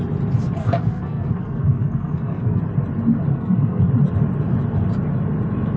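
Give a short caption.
Steady low rumble of road noise inside a moving car.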